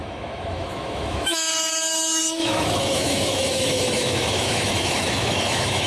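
A WAP-7 electric locomotive hauling an Indian Railways Shatabdi Express approaches with a rising rumble and sounds its horn once, for about a second, a little under one and a half seconds in. Then the train passes at speed, with the loud, steady rush and clatter of the coaches rolling by.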